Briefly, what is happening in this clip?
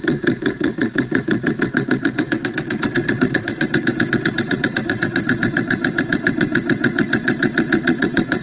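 Homemade solenoid motor running.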